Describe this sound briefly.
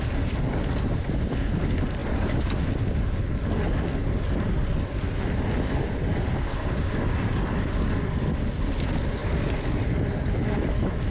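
Steady rush of wind buffeting the microphone of a mountain bike moving along a trail, with scattered small clicks and rattles.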